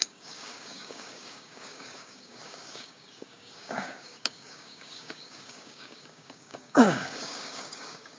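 Small metal clicks and scrapes from a hook made of an old screwdriver, worked into a tractor input shaft's bore to pull out an O-ring. About six and a half seconds in there is one louder, sudden noise whose pitch falls quickly.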